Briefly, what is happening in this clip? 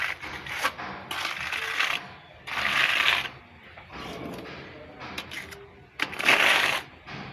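Steel trowel spreading and scraping thick texture paint across a rough wall.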